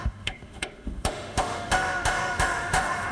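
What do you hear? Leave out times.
Hammer blows on a small chisel driven between the Land Rover Defender's rear half shaft flange and the hub to break the seal.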